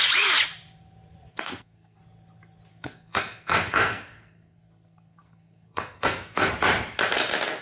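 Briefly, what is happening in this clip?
Hitachi WH 14DBAL cordless impact driver's motor whining in about a dozen short trigger bursts, its pitch shifting with trigger pressure. It is being test-run free in the hand after restoration, powered by a rebuilt 4S 16.8 V battery pack.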